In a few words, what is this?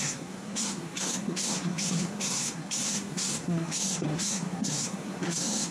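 spray paint can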